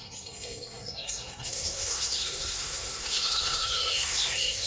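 Birds chirping and calling, many short chirps with a repeated short whistled note. A steady hiss comes in about one and a half seconds in and stops shortly before the end.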